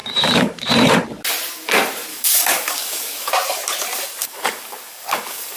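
Cordless drill spinning a screwdriver bit in two short bursts as it backs screws out of a metal amplifier case. At about a second and a half this gives way to sharp clicks and knocks of a plastic tool case being set down and handled.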